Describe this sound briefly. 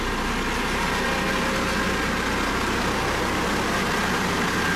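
Single-drum road roller's diesel engine running steadily with a low hum as the compactor moves over a gravel road base.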